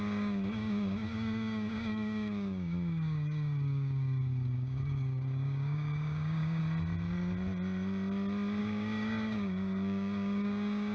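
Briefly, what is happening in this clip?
On-board sound of a Piper DL07 Formula F race car's Honda Fit four-cylinder engine at racing speed. It is held at steady high revs, with short dips at gear changes.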